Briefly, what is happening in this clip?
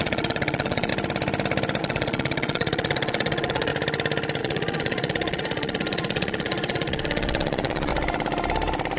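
Engine of a wooden river boat running steadily with an even, rapid beat.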